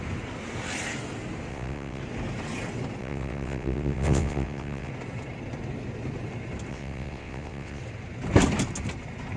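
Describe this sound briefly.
Canter lorry on the move: a steady engine and road rumble with a few sharp knocks.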